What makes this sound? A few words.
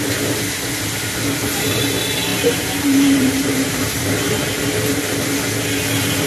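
boiling curry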